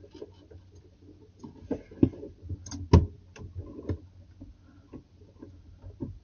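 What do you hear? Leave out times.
Small clicks and handling noises as a new defrost thermistor is clipped onto the freezer's evaporator tubing and its wire is worked into place.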